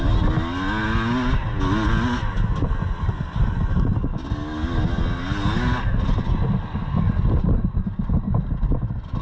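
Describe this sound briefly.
1983 Yamaha IT 250's two-stroke single-cylinder engine revving up and down again and again under hard riding over rough trail, heard close from the rider's chest.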